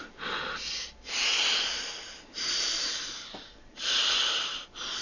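A woman breathing hard and fast, faint, with about five ragged breaths roughly a second apart: the shaky breathing of someone feverish and shaken after waking with a start.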